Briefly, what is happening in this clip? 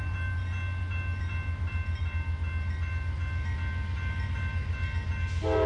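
CSX diesel freight locomotives passing close by, their engines running with a heavy pulsing rumble.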